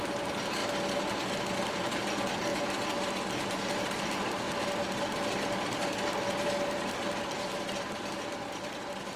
Saint-Sulpice-sur-Risle, France - Manufacture Bohin 3
Son d'une machine à la manufacture Bohin
5 March 2014